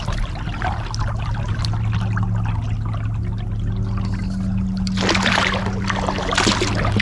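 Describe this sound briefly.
Kayak paddle strokes.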